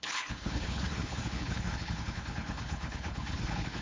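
Yamaha V-Star 650's air-cooled V-twin cold-started with the choke pulled out: it fires up about a quarter second in and runs at a steady idle.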